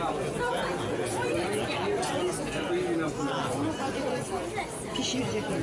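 Indistinct, overlapping voices talking: background chatter with no clear words.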